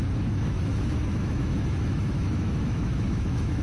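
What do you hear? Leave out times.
Airbus A319 cabin noise on approach: a steady, even low rumble of airflow and jet engines heard from a seat inside the cabin.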